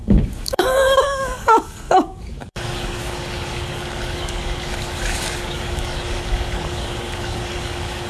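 An animal giving a few short, pitched cries that bend up and down, the loudest three coming in quick succession. After a sudden cut, a steady hum runs over a faint hiss.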